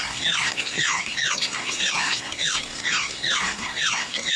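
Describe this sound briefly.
Laughingthrush nestlings begging.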